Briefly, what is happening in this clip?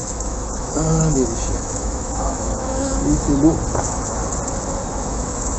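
Honeybees buzzing faintly around an open hive, with single bees flying close past now and then.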